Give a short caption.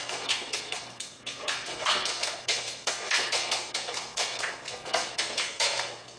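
Samoyed puppy slapping a front paw into a stainless steel water bowl again and again.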